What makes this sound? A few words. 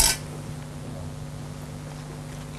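cutlery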